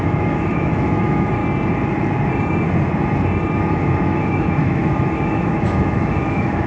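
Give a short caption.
Car ferry MV Isle of Lewis's engines and machinery running steadily: a loud, even rumble with a constant whine.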